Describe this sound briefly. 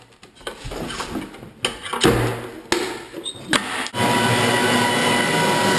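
Knocking and clatter as a fresh 100-grit sanding sheet is fitted and clamped onto a drum floor sander.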